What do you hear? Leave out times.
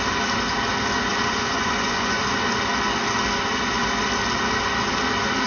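Worcester combi boiler running steadily while hot water is drawn: a continuous mechanical hum with several steady tones and no change in pitch or level.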